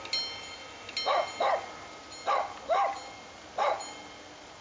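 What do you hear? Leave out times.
A dog barking over and over in short, irregular volleys with brief pauses, over a few faint steady hums.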